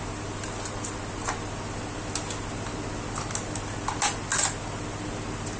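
Light plastic clicks and taps from a DJI Mini 2 drone being handled as its arms and propellers are folded, with a short cluster of sharper clicks a little past the middle.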